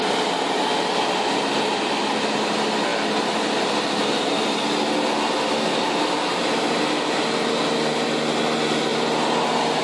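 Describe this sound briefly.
Engine and propeller of a high-wing light aircraft running steadily in flight, heard from inside the cabin: a constant hum over a broad rushing noise, with no change in pitch or level.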